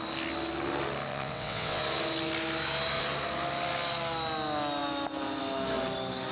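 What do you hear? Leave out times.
Align T-Rex 700 DFC electric RC helicopter flying aerobatics: rotor noise and a steady high motor whine, with tones sliding up and down as it manoeuvres.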